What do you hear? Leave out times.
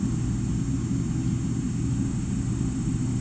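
Steady low hum and rumble with a faint high whine above it, unchanging throughout.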